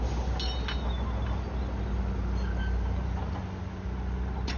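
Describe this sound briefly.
Heavy diesel dump-truck engines running steadily with a deep, low rumble.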